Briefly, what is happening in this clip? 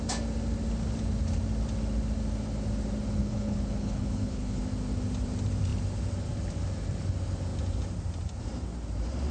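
Engine drone and road noise of a moving vehicle heard from inside it, steady and low.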